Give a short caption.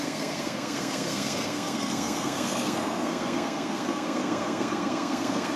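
JCB JS200 LC hydraulic excavator working a log grapple: its diesel engine runs steadily under a constant whine, with a few short knocks as eucalyptus logs are gripped and set down.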